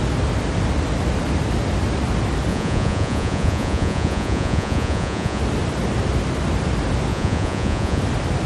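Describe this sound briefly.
Pink noise: a steady, even hiss at a constant level, heavier in the low end than in the highs.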